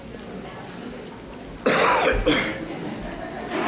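A person coughs once, sharply, about two seconds in, against quiet room sound, with a fainter breathy sound near the end.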